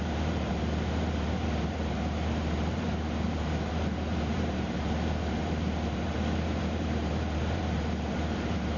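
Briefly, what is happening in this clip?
Steady drone of a Cessna 150H in flight, heard inside the cabin: the four-cylinder Continental O-200 engine and propeller running at a constant setting, with rushing air noise over the airframe.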